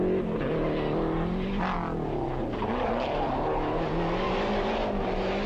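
Rally car engine at high revs, its pitch dropping and climbing as it shifts through the gears, with a sharp pop about one and a half seconds in.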